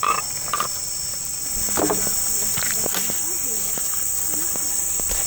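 Steady high-pitched chorus of insects, with a few faint clicks and knocks over it.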